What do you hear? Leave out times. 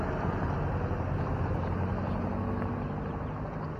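Road traffic heard from a moving bicycle.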